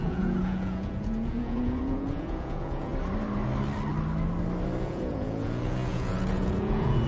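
A car chase: engines revving hard, their pitch climbing and dropping again and again as the cars accelerate and shift, with a short tyre squeal near the end. The lead car is a classic Aston Martin DB5, with other cars and motorcycles in pursuit.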